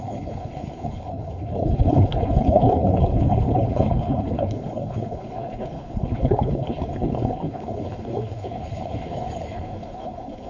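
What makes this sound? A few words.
scuba bubbles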